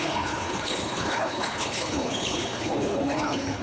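A badminton rally in a reverberant sports hall: sharp smacks of rackets striking the shuttlecock, with squeaking shoes on the court floor. Chatter from other players runs underneath.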